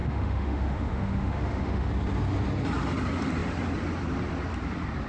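Steady low rumble of road traffic: vehicle engines and tyres on the avenue.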